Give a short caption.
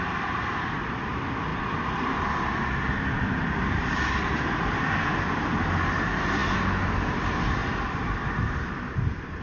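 Distant motor traffic.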